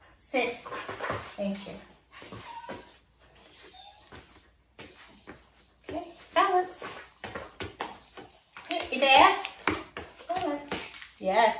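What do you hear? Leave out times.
A dog whining in short, high-pitched whimpers, repeated many times, over background speech.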